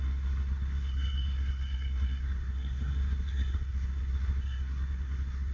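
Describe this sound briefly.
Off-road vehicle engine running at a steady low idle.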